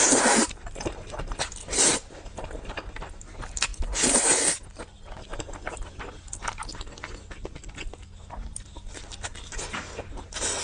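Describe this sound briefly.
Close-miked mukbang eating of spicy instant noodles: several loud slurps of noodles, with wet chewing and crunching of the noodles and fried toppings in between.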